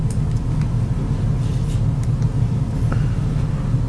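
Steady low rumble of room background noise, with a few faint clicks.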